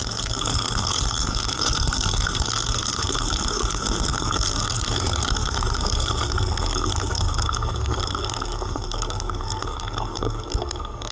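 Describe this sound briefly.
Heavy rain pattering on a car-mounted camera and car body during a drive, the drops landing as many small ticks, over the low rumble of the car and wet-road noise.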